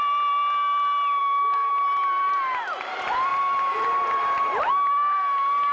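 Contest audience cheering, with one long, high-pitched call held on a single note three times, each sweeping up at the start and sliding down at the end.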